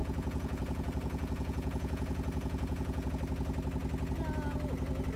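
Small river ferry boat's engine running steadily underway, with a fast, even throb.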